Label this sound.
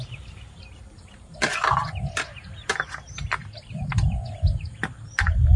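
bird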